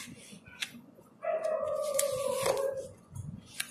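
Tarot cards being dealt onto a cloth-covered table: a few light card clicks and snaps as cards are flicked and laid down. In the middle, a steady high-pitched whine lasts about a second and a half, dipping in pitch just before it stops; it is the loudest sound.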